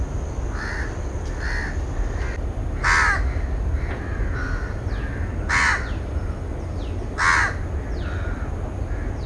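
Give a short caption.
Crows cawing.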